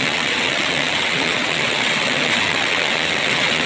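River in flood, its fast water rushing steadily over rocks.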